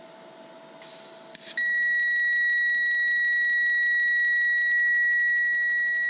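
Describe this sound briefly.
TIG welding arc on stainless steel from a Lincoln Electric Aspect 230 in pulsed DC mode.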